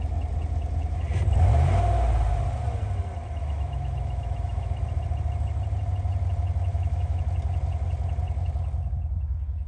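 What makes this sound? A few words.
V8 engine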